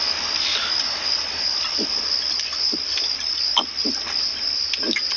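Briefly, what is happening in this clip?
Steady night chirping of crickets.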